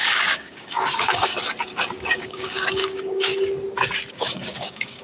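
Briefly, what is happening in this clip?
Aluminium foil rustling and crinkling, with irregular clicks and taps from a tin pan being handled.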